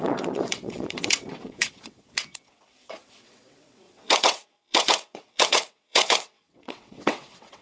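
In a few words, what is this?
carbine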